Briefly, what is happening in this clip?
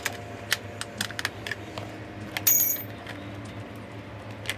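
Light metallic clicks and taps of an Allen key working the bolts and plastic body panel of a motorcycle.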